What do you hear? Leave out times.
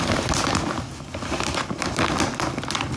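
Plastic bag of potting soil crinkling and rustling in irregular bursts as it is handled and tipped, with soil spilling out of it.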